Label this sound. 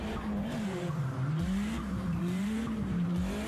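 drift car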